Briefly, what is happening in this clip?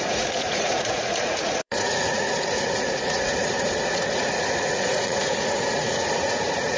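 Trout pieces frying in oil in a pan on a canister gas camp stove: a steady sizzle.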